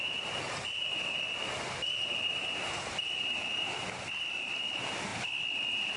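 A whistle blown in long, evenly repeated blasts about once a second, keeping the stroke rhythm for a ngo boat's crew of paddlers. Under it, their paddles churn and splash the water on each stroke.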